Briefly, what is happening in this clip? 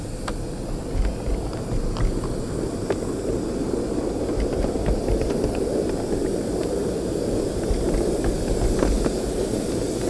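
Miniature live-steam locomotive getting under way: a steady hiss of steam over the rumble of wheels on the track.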